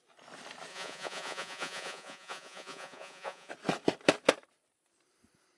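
Scraping and rubbing in dry dirt while bedding a freshly set dog trap, then four quick sharp knocks just after the scraping stops.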